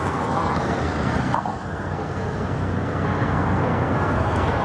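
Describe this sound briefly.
Steady road traffic close by, cars and heavier vehicles running past with a low engine hum.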